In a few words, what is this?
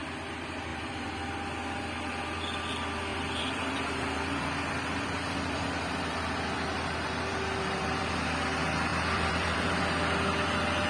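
truck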